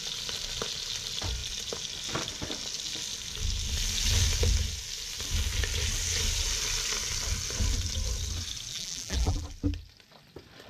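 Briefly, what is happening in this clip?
Whole trout frying in oil in a deep pot: a steady sizzle, with spatula scrapes and knocks against the pan as the fish is turned and lifted, and intermittent low rumbling.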